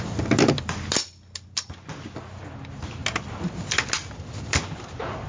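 Gunshots on an outdoor range: about eight sharp, separate reports at irregular spacing, the loudest a little over a second in. They come from other shooters, not from the AR-15 being loaded.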